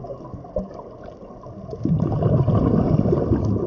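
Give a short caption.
Scuba diver breathing through a regulator underwater.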